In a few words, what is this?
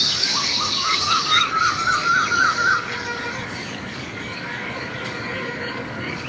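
birds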